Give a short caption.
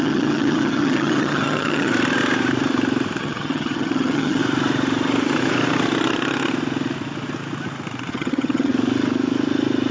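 Quad bike (ATV) engine running steadily while riding over a dirt track.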